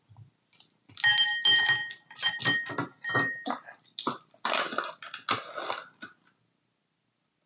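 Measuring tablespoon scooping flour and knocking against the bowl and flour container: a quick run of scrapes and knocks lasting several seconds. A ringing note sounds under the first knocks, and the knocks stop well before the end.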